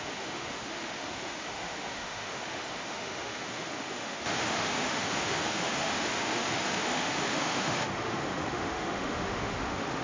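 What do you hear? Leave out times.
Rushing water of a mountain creek and waterfall, a steady hiss with no other sound.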